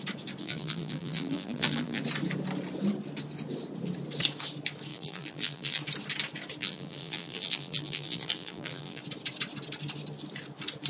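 Scissors snipping through construction paper with paper rustling, played fast-forward: a fast, dense patter of small clicks over a faint low steady hum.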